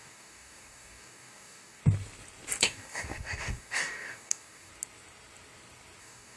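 A sudden thump, then a couple of seconds of rustling and crinkling as a cat noses and paws into paper tucked in a corner of a blanket, ending with two short sharp clicks.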